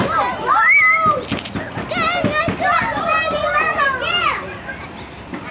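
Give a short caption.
Young children's voices at play: shouts, squeals and chatter, several overlapping at once.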